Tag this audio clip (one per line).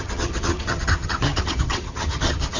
drawing
pen
writing